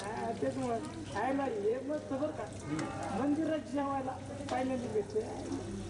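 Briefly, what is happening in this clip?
Two men talking over water running from a tap onto a steel plate being rinsed under it, a steady hiss of splashing water beneath the voices.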